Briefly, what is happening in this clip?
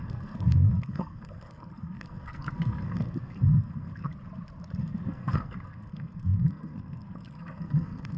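Water ambience heard underwater.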